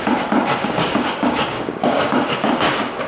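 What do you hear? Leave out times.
A hand tool scraping and cutting along the ragged bottom edge of a sheetrock wall in a run of irregular rasping strokes. The cut line is being trimmed straight so a new sheetrock piece will fit.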